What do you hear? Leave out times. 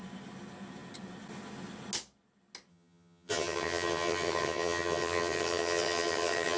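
Hand file scraping on metal parts clamped in a vise: steady filing.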